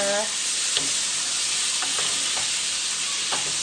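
Shrimp, squid and vegetables sizzling in a nonstick frying pan over a gas flame, stirred with a wooden spatula that knocks against the pan half a dozen times.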